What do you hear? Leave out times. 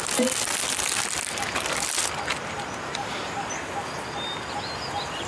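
Short bursts of rustling and crinkling as food is put into a monk's alms bowl.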